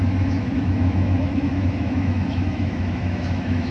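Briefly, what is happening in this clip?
Engine of a small rice combine harvester (reaper) running steadily as it harvests the paddy, a continuous low drone heard from across the field.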